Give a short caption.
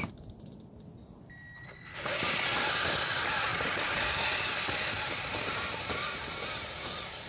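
Radio-controlled model snowcats running on their tracks through snow: the whine of small electric drive motors and gearboxes, wavering with the throttle, over the churn of tracks and blade in the snow.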